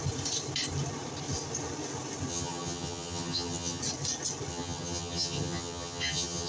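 Potato omelette frying in oil in a stainless steel wok, with scattered small crackles and pops, over a steady low hum. A wooden spatula presses the omelette and knocks once sharply on the pan about a second in.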